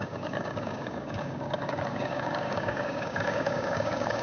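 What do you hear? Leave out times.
Kid Trax Rideamals electric ride-on toy horse running, its small drive motor whirring steadily and its plastic wheels rolling on asphalt.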